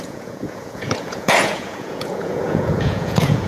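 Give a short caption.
A football being struck and touched during skills training: sharp thuds at uneven intervals, about a dozen in all.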